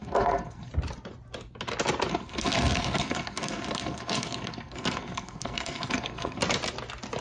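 Plastic bag crinkling and rustling in quick crackly bursts as a small child's hand rummages inside it. A single sharp knock sounds just under half a second in.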